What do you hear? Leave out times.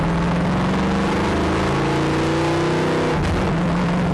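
NASCAR stock car's V8 engine heard from inside the cockpit, very loud as the car accelerates.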